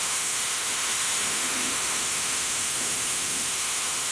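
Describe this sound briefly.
Haas VM3 CNC mill dry-roughing aluminium with the coolant off: a steady high hiss, with faint low tones from the spindle and cut coming and going.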